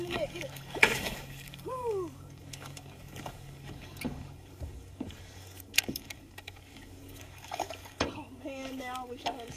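Steady low hum on a small fishing boat, with scattered knocks and clatter of gear and handling against the boat deck.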